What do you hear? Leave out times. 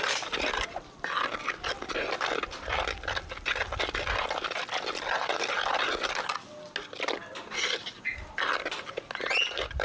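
Metal spoon scraping and stirring in a bowl, mixing rice flour and water into a batter.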